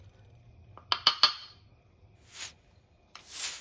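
Three quick, sharp ceramic clinks about a second in, with a short ring: a small mortar being tapped, likely with its pestle, to knock powdered saffron into the pan.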